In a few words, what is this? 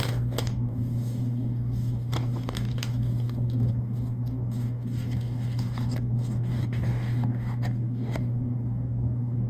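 packet and spoon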